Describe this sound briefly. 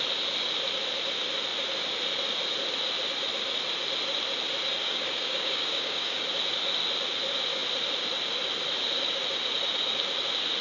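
Steady, unchanging hiss with a constant high tone and a fainter low hum, as picked up by a GoPro's microphone sealed in its waterproof housing underwater.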